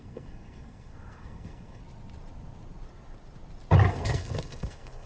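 Gemsbok giving a short, loud snort of breath about four seconds in, over quiet outdoor background.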